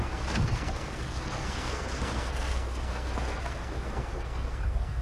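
Fast river current rushing and rippling past a canoe, with a steady low wind rumble on the microphone.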